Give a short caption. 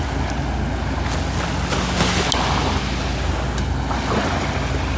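Small waves lapping and breaking on a calm sandy shore, a steady gentle wash of surf.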